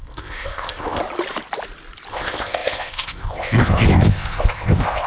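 A large perch splashing and thrashing at the surface as it is reeled in through shallow water. About three and a half seconds in it gets louder, and wind begins buffeting the microphone.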